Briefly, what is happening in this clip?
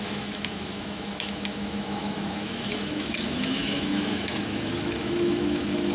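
Scattered light clicks and taps of hands handling the plastic and metal parts of a disassembled laptop, over a low steady background hum.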